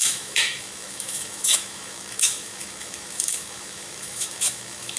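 Kitchen knife scraping and nicking the papery skin off a garlic clove: a string of short, sharp scrapes at irregular intervals.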